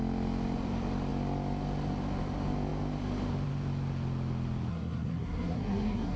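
KTM 1290 Super Duke R's V-twin engine running under steady throttle through a bend, with rushing wind. The engine note shifts slightly in pitch about halfway through.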